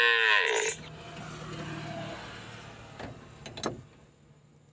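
Young calf mooing: one high-pitched moo that dips in pitch and ends about a second in. Two faint clicks follow later.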